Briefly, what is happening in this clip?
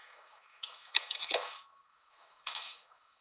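Computer mouse and keyboard clicking.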